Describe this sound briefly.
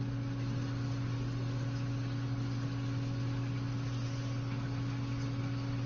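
Steady low hum of reef aquarium pumps running.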